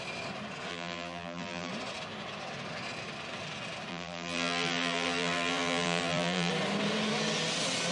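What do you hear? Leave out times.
A crowd of off-road dirt-bike engines running together on a start line, with throttles blipped and overlapping.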